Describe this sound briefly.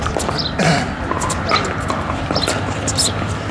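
Pickleball paddles striking a hard plastic ball, sharp pops coming at uneven intervals through a rally, with a few low rumbles and voices in the background.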